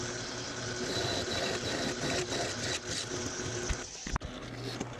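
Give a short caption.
Drill press running with a twist drill cutting through steel plate: a steady motor hum with the grinding chatter of the bit in the metal.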